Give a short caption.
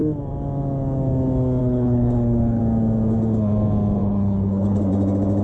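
1999 Honda CR250R two-stroke single-cylinder dirt bike being ridden.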